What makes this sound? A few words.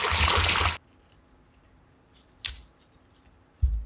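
water tap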